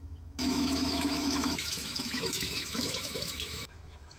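Bathroom sink tap running for about three seconds, with water splashing as the face is rinsed. It stops about three and a half seconds in.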